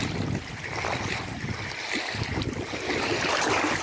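Wind buffeting the microphone over small waves lapping against a rocky reservoir shore. The water sloshes louder near the end as a fish is lowered back into the shallows to be released.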